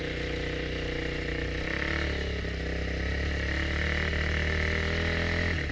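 Honda CRF250X enduro motorcycle's single-cylinder four-stroke engine running steadily at low throttle, its pitch almost unchanged, a little louder in the second half.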